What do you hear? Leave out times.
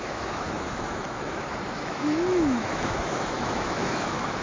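Steady rush of surf and strong wind on an open beach.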